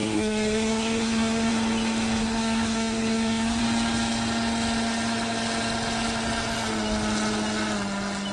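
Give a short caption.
The motor and propeller of a radio-controlled model Kingfisher seaplane, whining steadily as it taxis on the water.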